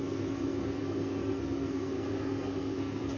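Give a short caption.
Steady hum of an Andrew James halogen oven's fan running, one constant low tone over a faint hiss, with a couple of faint light taps of a saucepan lid.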